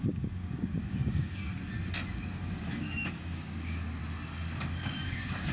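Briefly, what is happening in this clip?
Claas Ares 816 tractor's diesel engine running steadily while it pulls a Claas Variant 180 RotoCut round baler baling straw: a low, even drone with scattered clicks from the machinery.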